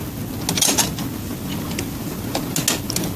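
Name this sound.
handling noise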